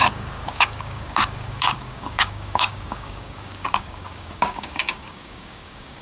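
A spoon knocking and scraping against the side of a metal Swedish army mess tin while scooping cooked rice: about ten sharp, irregular clicks over roughly five seconds, then quiet.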